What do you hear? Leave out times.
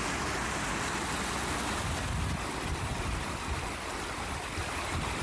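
Shallow river rushing over a stony bed: a steady hiss of running water.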